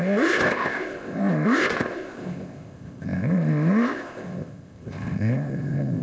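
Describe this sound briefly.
Rally car engines revving hard on a loose gravel stage, the pitch climbing and dropping over and over as the cars accelerate, shift and lift, with tyres scraping on the gravel.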